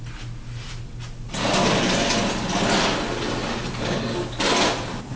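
Curtains being drawn open along their rail: a rushing slide starts about one and a half seconds in and ends with a sharper scrape near the end. A steady low hum runs underneath.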